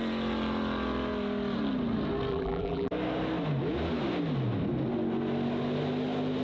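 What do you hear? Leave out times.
Race car engines at racing speed on a road circuit, their pitch climbing under acceleration and dropping back as cars shift and brake, one after another without a break.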